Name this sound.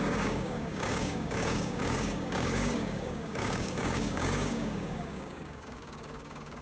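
tractor engine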